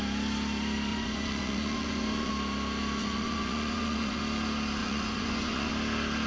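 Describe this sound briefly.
ATV engine running while riding a dirt trail, its revs rising and falling.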